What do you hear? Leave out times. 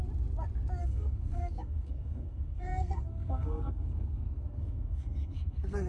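Steady low rumble of a taxi's engine and road noise heard inside the cabin, with short voice sounds on top, among them a toddler imitating Donald Duck's voice.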